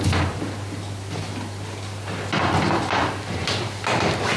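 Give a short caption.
Old wooden trunk being opened from inside and climbed out of: a sharp wooden knock as the lid is pushed up.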